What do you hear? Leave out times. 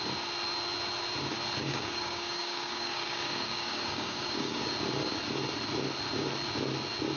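Electric hand mixer running at a steady high whine, its beaters churning eggs and sugar in a plastic bowl as they are whipped toward a meringue.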